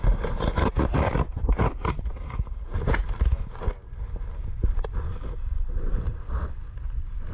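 An inflatable tube riding over the water: water splashing and the tube slapping the surface, with a quick run of sharp slaps in the first two seconds, over a steady low rumble of wind buffeting the microphone.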